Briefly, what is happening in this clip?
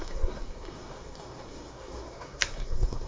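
Close-up eating sounds: chewing and biting into a loaded jalapeño cheddar sausage in a bun, with wet mouth smacks and scattered sharp clicks throughout.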